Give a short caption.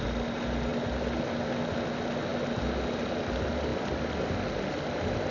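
Electric food processor running steadily at full speed with a high, even whine, puréeing mulberries with honey and water.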